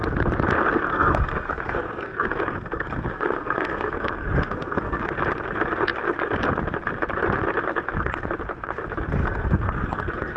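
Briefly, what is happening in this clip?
Heavy rain pelting a vehicle's windshield and roof, heard from inside the cabin as a dense steady patter of countless drop impacts.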